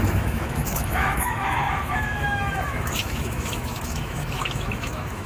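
A rooster crows once, about a second in, over the splashing and dripping of water poured from a plastic dipper onto a dog's wet fur.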